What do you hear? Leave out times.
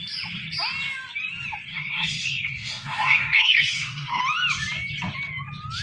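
Parrots chirping and squawking in a rapid, unbroken run of short calls that swoop up and down in pitch, over a faint low hum.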